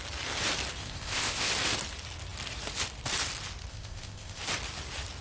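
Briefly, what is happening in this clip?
Black plastic bin bag rustling and crinkling as it is pulled and worked over a log, in several bursts.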